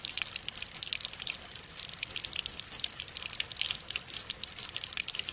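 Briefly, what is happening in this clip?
Steady rain: a dense patter of drops, with roof runoff splashing and trickling down a stepped cascade of metal spouts.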